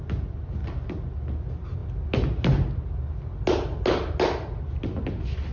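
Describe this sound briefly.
A dancer's shoes striking the stage floor in taps, landings and stamps over a steady low hum.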